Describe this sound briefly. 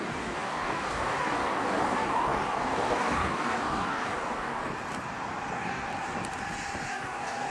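The jet engines of a McDonnell Douglas MD-11F trijet freighter running at low taxi power: a steady rushing roar.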